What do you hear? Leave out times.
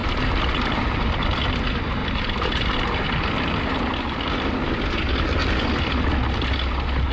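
Downhill mountain bike ride on a dirt trail: steady wind rumble on the microphone, with tyres rolling and the bike rattling and knocking over bumps.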